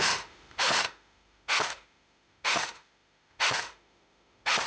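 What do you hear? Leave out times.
Cyma M4 airsoft gun firing.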